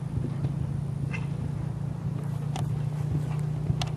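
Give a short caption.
Hoofbeats of a show-jumping horse cantering on sand arena footing between fences, heard as scattered soft knocks and clicks over a steady low hum.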